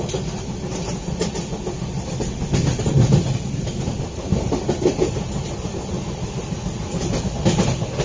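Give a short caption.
Moving train's wheels running over the rails.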